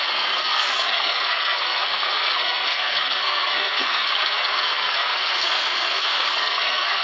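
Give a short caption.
Portable sound machine giving out a steady, even rushing noise.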